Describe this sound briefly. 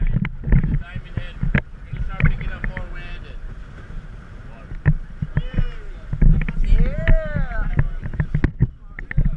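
Water splashing and rushing past the hulls of a sailing catamaran under way, in irregular bursts over a low rumble.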